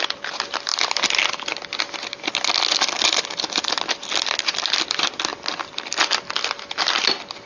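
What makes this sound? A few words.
plastic packaging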